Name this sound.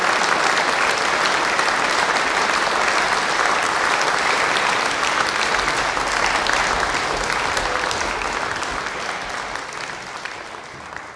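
audience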